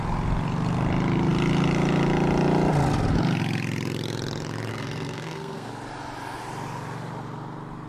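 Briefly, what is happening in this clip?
Tram under way.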